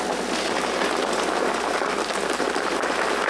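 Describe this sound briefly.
Four-inch fat tyres of an electric bike rolling over loose gravel.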